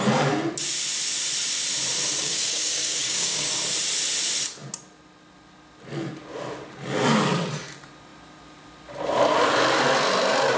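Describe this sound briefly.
Datron CNC machine running an automatic tool change. Its axis drives whine, rising and falling in pitch as the head moves.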